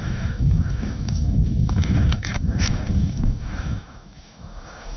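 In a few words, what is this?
shotgun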